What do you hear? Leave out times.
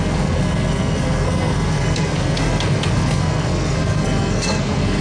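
Engines of parked utility bucket trucks idling, a steady low hum, with a few scattered light clicks and knocks.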